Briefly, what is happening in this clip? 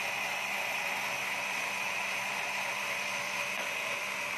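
TTLIFE battery-powered portable blender running steadily, its small motor and stainless steel blades whirring through a pink drink in the glass cup.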